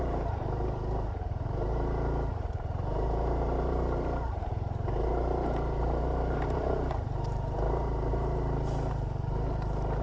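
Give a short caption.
Small motorcycle engine running as it is ridden off-road.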